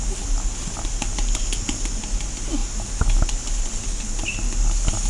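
Soft, irregular small clicks and rustling from a cat being scratched by hand at the base of its tail, over a low rumble.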